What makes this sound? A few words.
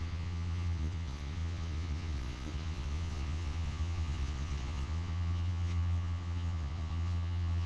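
motor grader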